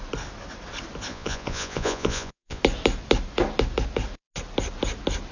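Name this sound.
drawing on paper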